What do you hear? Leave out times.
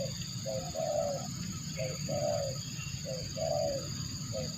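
Spotted dove cooing.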